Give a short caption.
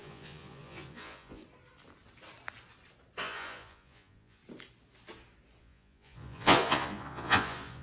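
Kitchen handling noises: scattered light knocks and clicks on the counter.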